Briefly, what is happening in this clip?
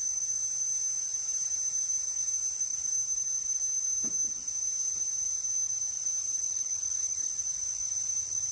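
Stainless-steel stovetop whistling kettle at the boil, its spout whistle giving one loud, steady high-pitched tone.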